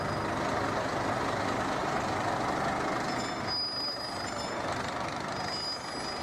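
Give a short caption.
Heavy rain drumming steadily on an umbrella, with a fire engine running close by; a thin high beep sounds briefly now and then.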